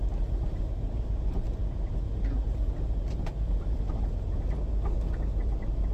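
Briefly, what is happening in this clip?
Steady low rumble of a vehicle driving on a rough dirt and snow road, heard from inside the cabin: engine and tyre noise, with faint scattered ticks.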